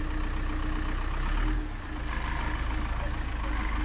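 Heavy vehicle engine idling steadily at close range. The sound dips briefly about two seconds in, and after that a steady higher whine runs along with the idle.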